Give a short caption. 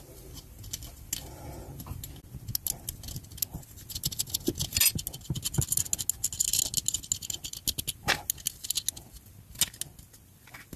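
Small metal parts of a car's A/C idler pulley assembly being handled by gloved hands on a cutting mat: scattered clicks, clinks and light scraping as a long bolt, spacer and pulley are fitted to the tensioner bracket.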